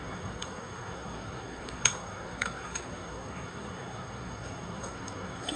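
Metal spoon clinking against a ceramic soup bowl, a few light taps with the loudest about one and a half seconds in, then a short slurp of soup from the spoon near the end.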